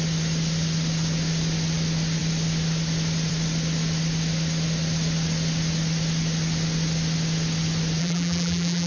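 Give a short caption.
Dal mill plant machinery running steadily: a constant low hum under an even hiss, with no change in pace.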